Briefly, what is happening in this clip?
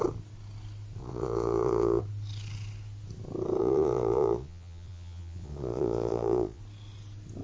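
Domestic cat purring close up.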